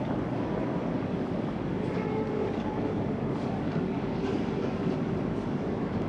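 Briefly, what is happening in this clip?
A train running on rails, a continuous rumble with the clickety-clack of wheels over the track.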